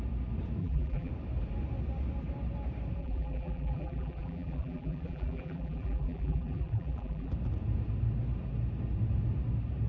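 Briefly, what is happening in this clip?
Steady rumble of a Keihan electric train running, heard from inside the carriage.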